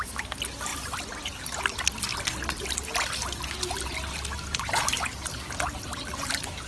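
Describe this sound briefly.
Water sloshing and splashing as a dense crowd of fish churns at the surface of a pond, gulping and slapping the water, with many short sharp splashes and pops over a steady low rumble.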